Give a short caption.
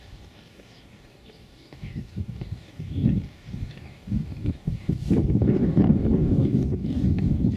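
Wind buffeting an outdoor microphone.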